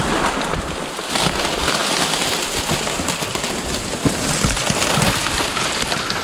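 Dry reed stalks crackling and snapping as someone pushes through a dense stand of them, the stems scraping and rustling against the microphone.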